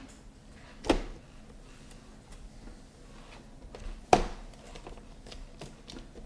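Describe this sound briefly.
Sealed cardboard trading-card boxes being handled and set down on a table: a few sharp knocks.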